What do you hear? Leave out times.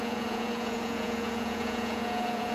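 Bernardo Profi 550 WQV mini metal lathe running under a cut, its spindle drive giving a steady multi-tone whine that wavers slightly as the tool takes metal off the spinning workpiece.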